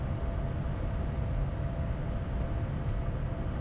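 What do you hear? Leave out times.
Steady cockpit noise of a Bombardier Challenger 350 business jet on approach: a constant low rush of airflow and engines with a steady multi-tone hum.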